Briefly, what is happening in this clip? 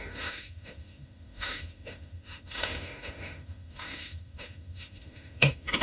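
Hairdressing scissors cutting through a held section of long hair.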